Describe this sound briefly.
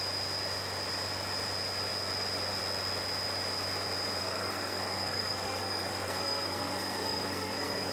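Fendt 718 Vario tractor working a field with a front-mounted rotary harrow and a rear plough: a steady engine hum under a constant high whine.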